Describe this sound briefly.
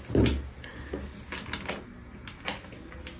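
Small plastic toy pieces and their packaging being handled and set down: irregular clicks, taps and knocks.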